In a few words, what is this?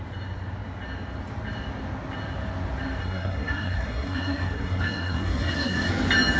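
train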